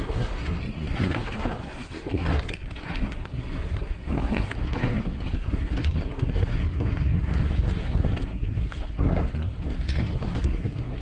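Wind buffeting the microphone over the steady rumble of a mountain bike rolling on rough trail, with irregular knocks and rattles from the bike.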